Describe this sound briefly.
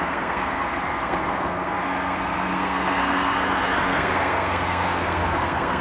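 Electric freight train approaching from a distance, its rumble mixed with road traffic noise.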